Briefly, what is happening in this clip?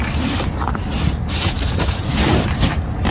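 A folded foam mattress in a fabric cover being unfolded and pushed flat onto a plywood bed platform.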